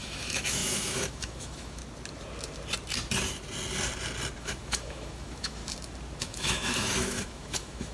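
X-Acto craft knife slicing through foam core along a ruler's edge: three drawn cutting strokes of about a second each, with a sharp click during the second one.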